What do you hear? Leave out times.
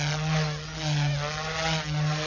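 Small flybarless RC helicopter with brushless direct-drive main and tail motors, flying aerobatic manoeuvres: a steady buzzing whine from the motors and rotor.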